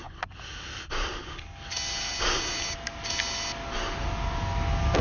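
FPV drone's electric motors whining steadily at several pitches, growing louder, with a low rushing rumble swelling in near the end.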